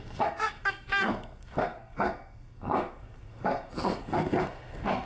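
A small seven-month-old Chihuahua–Cocker Spaniel mix puppy barking over and over in short, sharp barks, some of them high and yippy, at an irregular pace of about two or three a second. It is the wary barking of a puppy scared of a new plush toy.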